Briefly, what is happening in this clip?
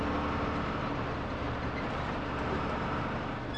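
A truck's engine running and road noise, heard from inside the cab of the moving truck.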